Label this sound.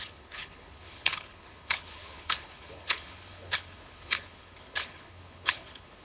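hoe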